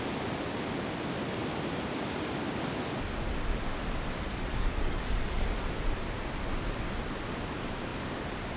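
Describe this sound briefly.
Steady rush of river water, an even hiss with no distinct events.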